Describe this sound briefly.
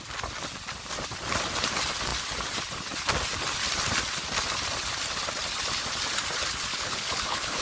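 Wind buffeting the microphone on the open deck of a moving tour boat, over a steady rushing noise of water and the boat under way.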